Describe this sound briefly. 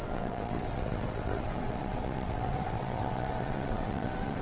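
JR Kyushu 813 series electric multiple unit running along the line, heard from inside the car: a steady rumble of wheels and running gear.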